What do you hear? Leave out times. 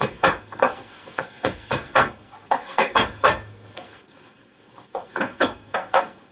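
Kitchen knife chopping herring on a wooden cutting board.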